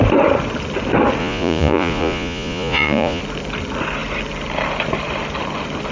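A few short rustles and thumps as a person settles back at a table and handles a paper napkin, then one sharp click about three seconds in. Quieter room tone follows.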